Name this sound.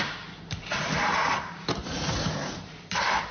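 spoon scraping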